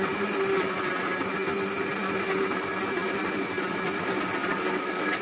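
Countertop blender running steadily at speed, churning frozen banana chunks with thick sweetened coconut milk into a soft ice-cream mixture.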